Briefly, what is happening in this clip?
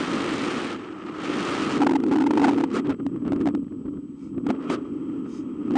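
Wind buffeting the microphone of a hang glider in flight.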